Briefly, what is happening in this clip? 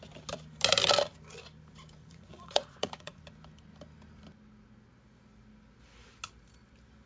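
Blocks of coloured ice being handled and bitten.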